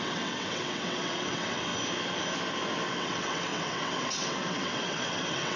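Toyoda cylindrical grinder running its traverse grinding cycle: a steady machine noise with a thin high whine, and one short hiss about three and a half seconds in.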